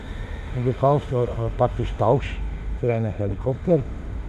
the pilot explains some details about the control cars